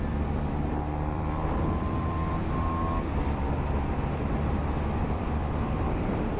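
KTM Duke 390's single-cylinder engine, breathing through an aftermarket Akrapovic exhaust, pulling hard under full acceleration from about 55 to over 120 km/h. The engine note holds and steps several times as the gears change, over steady wind rush at speed.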